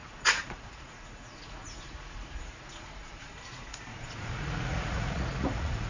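Eating by hand: barbecued chicken chewed and torn apart, with one sharp loud click about half a second in and a low steady rumble setting in from about four seconds in.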